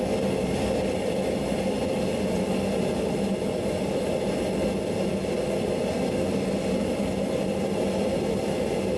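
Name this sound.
gas burner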